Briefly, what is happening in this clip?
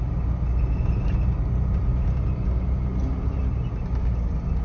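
Box truck driving at highway speed, heard from inside the cab: a steady low engine drone and road rumble.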